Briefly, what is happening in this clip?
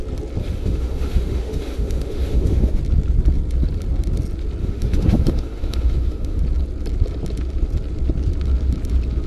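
Wind rumbling on the microphone over the steady rattle and tyre noise of a bicycle riding along a trail, with a few sharp knocks.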